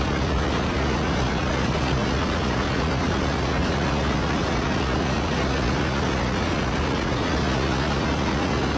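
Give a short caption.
IndyCar-style open-wheel race car at speed on an oval, heard from a camera mounted on the car: very loud, steady engine and wind rush that stays even throughout.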